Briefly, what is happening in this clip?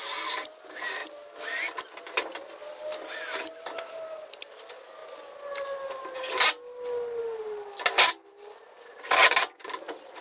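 DeWalt cordless drill driving screws through bamboo strips into the shed's wooden frame.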